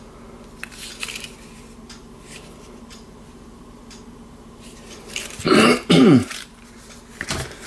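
A man clears his throat with two loud rasps in quick succession about six seconds in. Before that there are faint soft handling sounds of a leather lighter pouch being turned in the hand.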